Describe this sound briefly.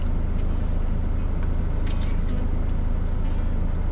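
Truck engine idling steadily, heard from inside the cab. A few faint clicks, like chopsticks against a plastic lunch box, come over the engine.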